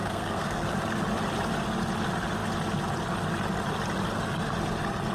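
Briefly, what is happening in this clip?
Water swirling and draining down a whirlpool vortex over a steady motor hum.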